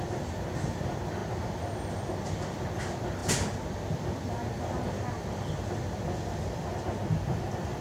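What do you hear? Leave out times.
Steady low rumble inside a suburban electric train carriage while it runs. A few sharp clicks or knocks stand out.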